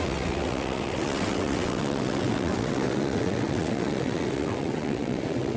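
Steady rush of sea surf on a shore, mixed with wind buffeting the microphone.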